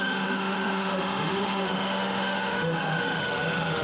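Electric drive of a 20 kg electric scale model Eurocopter EC 120 helicopter running steadily as it hovers and climbs. It makes a high whine of several steady tones over the rush of the rotor.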